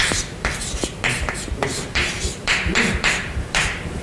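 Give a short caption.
Chalk on a blackboard while drawing.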